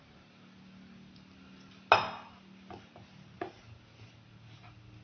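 A hand rubs flour and oil together in a plastic bowl with faint rustling. Its fingers knock sharply against the bowl once about two seconds in, then tap it twice more faintly over the next second and a half.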